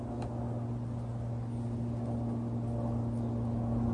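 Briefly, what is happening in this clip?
A few small metallic clicks from a jeweler's screwdriver and tiny case screws being handled. Under them a steady low hum grows slowly louder and is the loudest sound.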